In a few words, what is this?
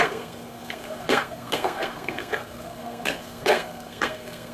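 spoon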